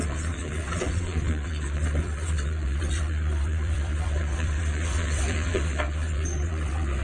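Heavy earthmoving machinery at work: a diesel engine running with a steady low drone, and a dense, gritty crackle of many small clicks and knocks over it.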